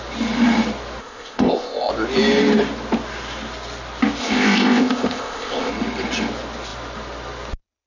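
Indistinct voices with three sharp knocks, the loudest about a second in. The sound cuts out abruptly just before the end.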